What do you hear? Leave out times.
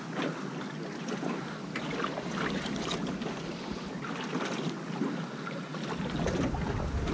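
Choppy ocean water slapping and splashing against the side of a small drifting fishing boat, with gusty wind rumbling on the microphone.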